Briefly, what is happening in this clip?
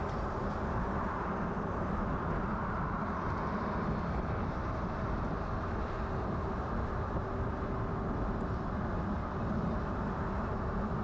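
Steady wind rush and road noise on a GoPro's microphone while riding an electric bike along a city street, with a faint hum underneath.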